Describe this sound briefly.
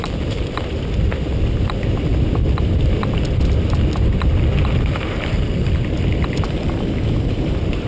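Mountain bike rolling over a rough dirt trail, heard from a helmet-mounted camera: steady wind rumble on the microphone with scattered clicks and rattles from the bike over bumps.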